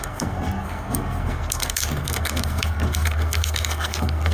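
Clear plastic zip bag crinkling and crackling as it is pulled open and the resin parts inside are handled, with a run of sharp crackles about two seconds in.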